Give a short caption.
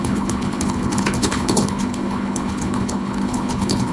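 Typing on a computer keyboard: a run of quick, irregular, faint key clicks.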